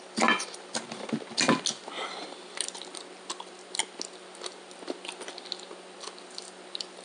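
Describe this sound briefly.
Close-up chewing and crunching of stuffed bell peppers and vegetables.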